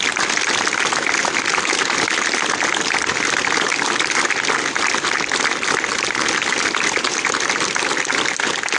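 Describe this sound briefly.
Applause from ranks of cadets.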